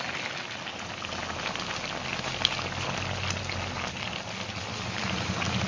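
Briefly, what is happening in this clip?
Coconut-milk stew of vegetables and shrimp (ginataang gulay na may hipon) simmering in a pan: a steady bubbling, crackling hiss with a couple of sharper pops.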